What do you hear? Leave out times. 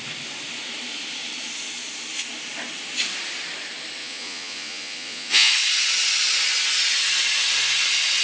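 CNC plasma cutting torch working steel plate, a steady hiss.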